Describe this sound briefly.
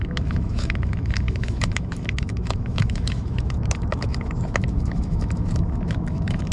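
Foil pet-food pouch crinkling and crackling as it is squeezed out into a steel dog bowl, many small clicks one after another, over a steady low rumble.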